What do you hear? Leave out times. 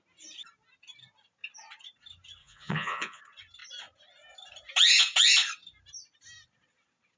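Small aviary finches chirping, zebra finches among them.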